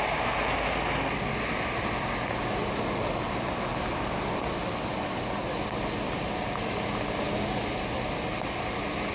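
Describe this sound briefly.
Vehicle engines and traffic on wet, rain-soaked streets over a steady wash of rain.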